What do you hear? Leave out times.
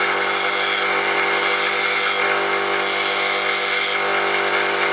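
An electric grinding motor starts up and runs steadily while a drill bit is sharpened against the abrasive wheel.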